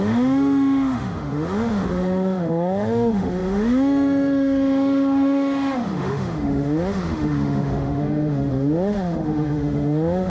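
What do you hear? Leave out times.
Two-stroke mountain snowmobile engine, heard from the rider's seat, revving up and down over and over as the throttle is worked through deep powder, with several long stretches held at high revs.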